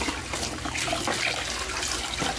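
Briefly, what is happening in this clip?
Water from a hose running into a plastic basin of large green leaves, splashing and trickling steadily while hands rub the wet leaves.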